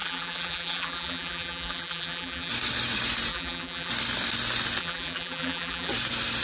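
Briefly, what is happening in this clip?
Pork, bean sprouts and vegetables sizzling steadily in a hot frying pan, with scattered clicks and scrapes as the food is stirred.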